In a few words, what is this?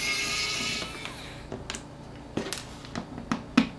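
electric screwdriver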